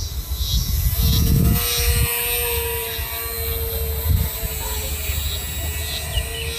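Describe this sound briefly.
Electric motor and propeller of a micro RC P-40 Warhawk flying overhead: a faint, high whine that shifts in pitch with the throttle.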